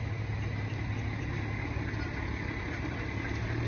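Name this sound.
vehicle engine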